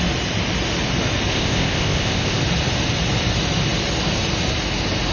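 Panoramic sunroof motor of a 2020 Kia Sorento running steadily as the glass panel closes, over a steady background hiss.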